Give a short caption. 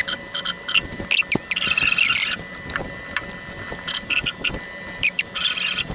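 Stiff gasket paper crinkling and rustling as it is pressed flat on a CNC router's aluminium bed, with light clicks and knocks of steel bars and plates being laid on it to hold it down.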